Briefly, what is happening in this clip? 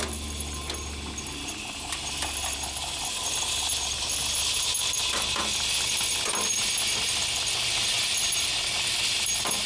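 Rotary trommel soil sifter running: the mesh drum rattles as it turns on its rubber roller wheels, with soil hissing through the screen and small stones clicking now and then.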